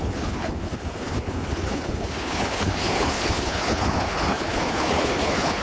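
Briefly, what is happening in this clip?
Ocean surf breaking and washing up a sandy beach, with wind buffeting the microphone as a steady low rumble.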